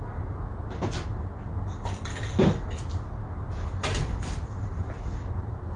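A few light knocks and clicks of things being handled, with one louder thump about two seconds in, over a steady low rumble.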